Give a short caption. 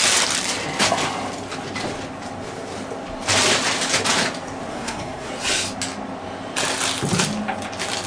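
Unpacking a studio monitor: cardboard box and foam packing rustling and scraping as the speaker is lifted out, and a plastic bag crinkling loudly as it is pulled off. Scattered small clicks and knocks as hard parts are handled and set down.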